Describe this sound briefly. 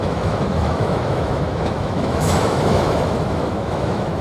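Freight train of autorack cars rolling past: a steady rumble of steel wheels on rail, broken several times by brief, sharp wheel sounds.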